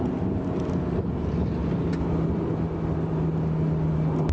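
A turbocharged Lancer-based car's engine droning steadily over road noise, heard from inside the cabin while cruising. Near the end there is a click, and the engine note drops to a lower, louder hum.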